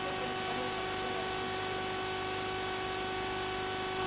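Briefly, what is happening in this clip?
Loud steady hiss with several sustained humming tones layered in, an unbroken drone.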